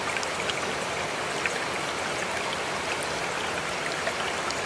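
Steady running-water ambience like a flowing stream, with scattered faint ticks through it. This is the masking track of a subliminal recording, laid over the affirmations.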